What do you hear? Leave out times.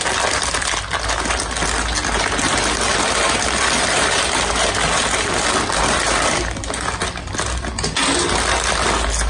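Dry fusilli pasta rattling out of a crinkling plastic bag into a pot of hot water: a steady stream of small clicks and rustles.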